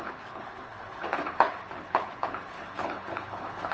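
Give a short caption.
Metal ladle and strainer clinking against cups while acrylic pour paint is stirred and transferred.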